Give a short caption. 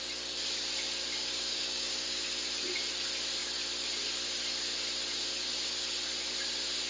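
Steady running noise of a home aquarium: a constant hiss of moving water with an even low hum from the tank's equipment.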